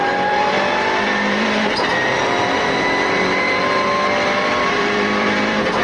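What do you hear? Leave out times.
MINI Challenge race car's engine heard from inside the cockpit, accelerating hard through the gears.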